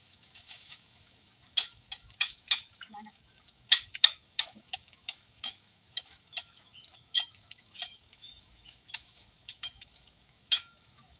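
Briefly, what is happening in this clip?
Small open wood fire crackling, with irregular sharp pops and snaps, a few louder than the rest.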